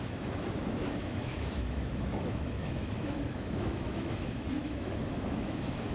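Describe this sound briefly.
Cars of a CSX intermodal freight train rolling past on the adjacent track: a loud, steady rumble of steel wheels on the rails.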